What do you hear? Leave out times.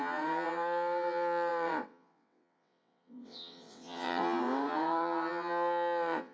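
Cow mooing.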